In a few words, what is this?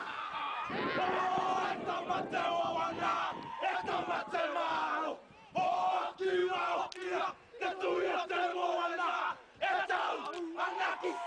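haka chant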